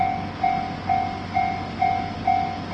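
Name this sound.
crossing bell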